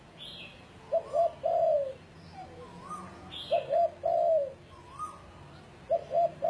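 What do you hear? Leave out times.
Spotted dove cooing.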